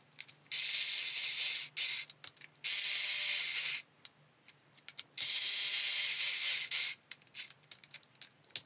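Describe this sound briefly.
Small cordless electric screwdriver whirring in several short bursts, driving hex screws into an RC crawler's chassis. Light clicks of small parts and tools being handled come between the bursts.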